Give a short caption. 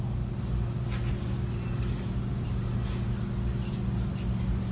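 Steady low mechanical hum, with a few faint short high chirps over it.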